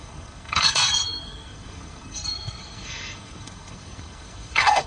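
A metal spoon clinking against a small camp cooking pot while food is stirred: a ringing clink about a second in, faint taps a little later, and another sharp clink near the end.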